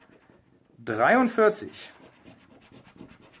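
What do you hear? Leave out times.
A scratch-off lottery ticket being scratched with the fingers. First there are a few light clicks and taps as the card is handled.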